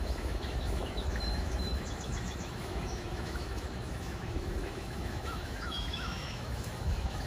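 Outdoor ambience: a steady low rumble with faint bird chirps and calls scattered through, including a quick run of chirps about two seconds in.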